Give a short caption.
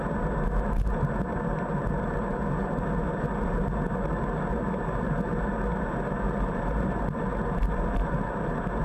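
Steady wind and road rumble on a bicycle-mounted camera while riding along a paved path, a dull noise with little high end and no distinct events.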